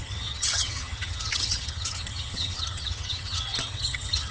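A cow cropping grass and weeds: a few scattered crisp tearing snips, with small birds chirping in the background.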